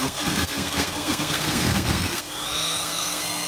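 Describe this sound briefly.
Electric straight grinder with a rotary burr cutting into olive wood: a steady motor whine with a grinding hiss, wavering and dipping in pitch several times as the bit is pressed into the wood.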